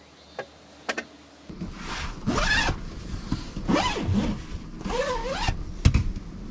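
Zipper on the fabric window panel of a kei camper's pop-up roof tent being pulled in several long strokes, after a couple of light clicks. The roof's window is being zipped closed, ready for the roof to be lowered before driving off.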